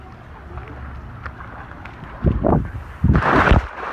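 A swimming pool splash as someone jumps in, about three seconds in: a short loud burst, then a louder rush of splashing water.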